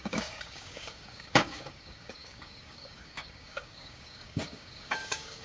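Spoons and chopsticks clicking and knocking against bowls and plates during a meal: scattered light taps, the loudest about a second in and a small cluster near the end, some ringing briefly. Under them is a faint steady high chirring of insects.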